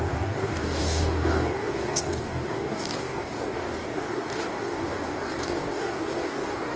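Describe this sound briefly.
Hand-eating sounds: fingers mixing rice on a steel plate and chewing, heard as scattered small clicks and smacks.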